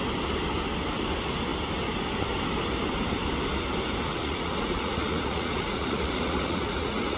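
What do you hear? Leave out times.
Steady rushing of a tall waterfall dropping off a cliff into a pool, an even wash of water noise.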